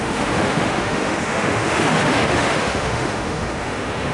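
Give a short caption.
Small waves breaking gently on a sandy shore and washing up the beach.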